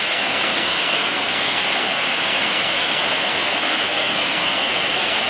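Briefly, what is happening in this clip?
Wide waterfall in heavy flow, its water falling over a rock ledge into a pool.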